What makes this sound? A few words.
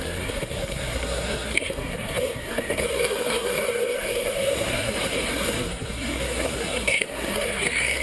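go-kart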